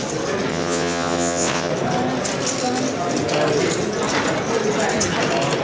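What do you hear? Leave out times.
Busy poker room hubbub: many voices chattering at once, with frequent small clicks of poker chips being handled and stacked at the tables.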